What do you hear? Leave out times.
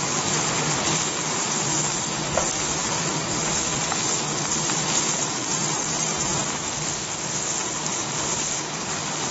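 Smashed beef burger patty sizzling steadily in a cast-iron skillet: an even high hiss with small crackles of fat spitting.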